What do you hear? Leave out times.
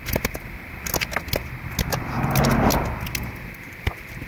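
Scattered small clicks and taps of photo-flash electrolytic capacitors being pushed one by one into a snug press-fit laser-cut cardboard holder.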